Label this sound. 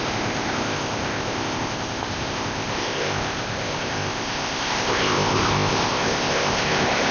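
ocean waves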